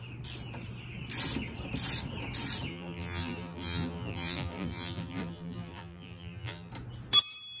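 Ratchet wrench clicking in repeated back-and-forth strokes, about one and a half a second, loosening a nut on a golf cart's front spindle while a second wrench holds the bolt. Near the end, a single sharp metallic clang that rings on and fades over a couple of seconds.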